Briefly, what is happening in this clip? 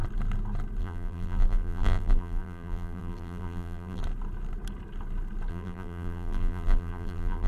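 Muffled ride noise from a bicycle-mounted action camera sealed in its waterproof case: a low rumble from the wheels on wet tarmac, with frequent irregular sharp knocks as the mount jolts over bumps.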